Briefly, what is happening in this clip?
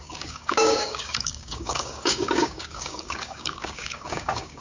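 Close-up eating sounds: people chewing and biting food, with scattered short clicks of a spoon and fingers against plates.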